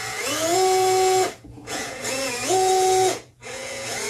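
Motor and gearbox of an FMS 1/18 FJ Cruiser RC crawler whining with its wheels spinning in the air, three throttle pulls, each rising in pitch in a few distinct steps, holding, then cutting off. The stepped rise comes from the radio's coarse, low-resolution proportional throttle, and the motor sounds kind of weird.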